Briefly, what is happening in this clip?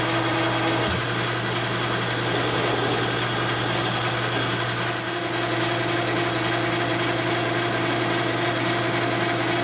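A quick run of clicks.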